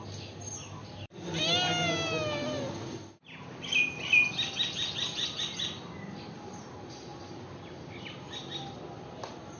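A cat meows once, a long drawn-out call that rises and then falls in pitch, about one and a half seconds in. Then a bird calls in a quick run of short, repeated high chirps, with fainter bird calls afterwards.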